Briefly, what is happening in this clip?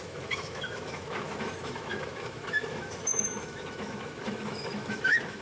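Tracked hydraulic excavator at work: diesel engine running, with scattered metallic clanks and short squeals from its steel tracks and bucket, over a steady rush of flowing canal water.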